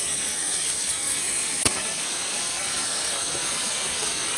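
Steady rush of a waterfall pouring over rock, with a single sharp click about two seconds in.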